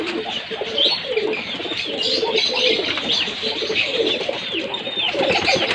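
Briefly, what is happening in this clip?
A flock of domestic pigeons cooing, many low, gliding coos overlapping all the way through, with a few thin, higher chirps mixed in.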